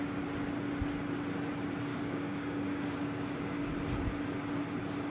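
Steady mechanical hum with one fixed low tone over a hiss, in the room's background, with a few soft low knocks.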